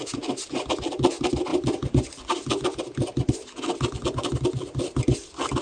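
Ballpoint pen writing on paper: a quick, faint run of short scratching strokes as capital letters are written out.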